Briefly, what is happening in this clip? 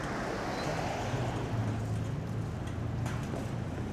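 Road traffic noise.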